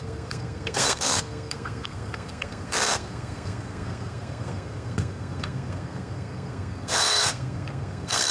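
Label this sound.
power drill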